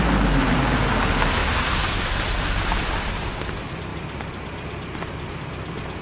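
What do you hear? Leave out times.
A Range Rover SUV driving up and stopping.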